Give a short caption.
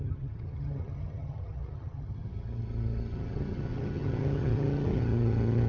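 Radio-controlled model boat's motor heard from on board, running at a low, steady throttle with a constant pitch.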